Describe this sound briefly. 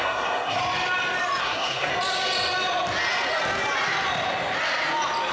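Basketball bouncing on a hardwood gym floor during play, under a steady din of crowd and bench voices echoing in a large gymnasium.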